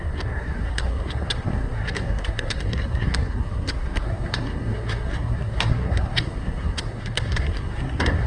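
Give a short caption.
Plastic Rubik's cubes clicking and clacking as they are caught and passed hand to hand and turned one-handed.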